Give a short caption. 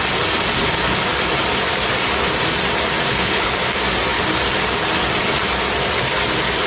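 Steady sizzling and hissing from a pot of cabbage and carrots cooking over heat. A few light clicks of metal tongs are heard as chicken pieces are laid on top.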